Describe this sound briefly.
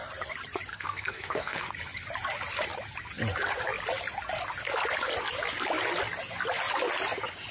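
Muddy river water splashing and sloshing around a person wading through it, in irregular surges with his strides.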